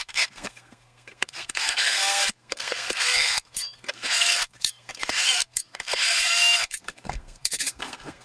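Cordless drill-driver with a home-ground triangular bit backing triangle-head screws out of a plastic plug-socket housing. It runs in about four short bursts, its motor whine rising and falling, with clicks in between.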